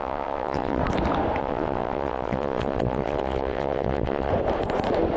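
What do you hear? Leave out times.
Hot-spring waterfall rushing and spattering, with drops striking close to the microphone as crackling clicks.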